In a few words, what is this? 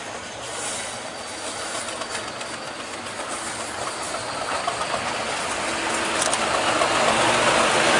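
train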